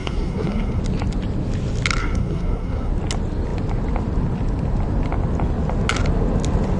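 Two cats crunching dry kibble from a shallow plate: many small crisp crunches and clicks, with two sharper clicks about one and a half and five and a half seconds in.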